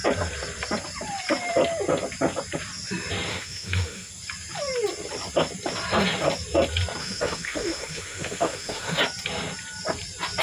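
Newborn piglets squealing in many short, falling cries, with scattered clicks and rustles of handling.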